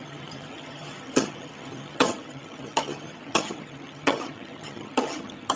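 Perforated steel ladle stirring ground coconut into jaggery syrup in an aluminium kadai, clinking sharply against the pan about once every three-quarters of a second from about one and a half seconds in, over a steady background hiss.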